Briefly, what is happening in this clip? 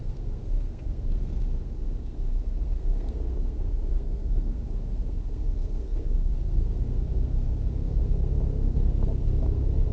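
A car's steady low road and engine rumble, heard from inside the cabin while driving.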